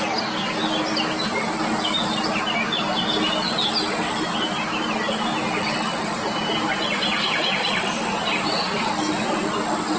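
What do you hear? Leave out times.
Outdoor ambience of steady hiss with small birds chirping and singing in the background throughout, over a low steady hum and a faint high tone that comes and goes.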